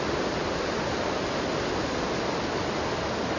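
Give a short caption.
Mountain river rushing steadily over rocks through riffles, an even, unbroken sound of running water.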